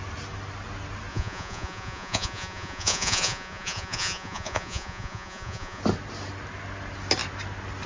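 Clothes hangers sliding and clicking against one another along a metal clothes rail as garments are pushed aside, with a quick rattle of several clacks about two and a half seconds in and single clicks scattered through, over a steady low hum.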